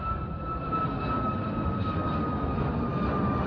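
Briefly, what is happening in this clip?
Boeing 737 MAX 8's CFM LEAP-1B turbofan engines at climb thrust as the jet passes close overhead after takeoff.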